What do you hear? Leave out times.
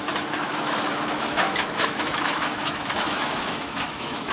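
Automatic aluminium can baler running: a steady machine hum under a dense clatter of used beverage cans, with louder spells of rattling and crunching as the cans are pressed.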